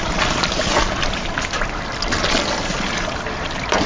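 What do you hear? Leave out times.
Wooden spoon stirring yogurt into a wet curry masala in a large metal cooking pot: steady wet sloshing and scraping.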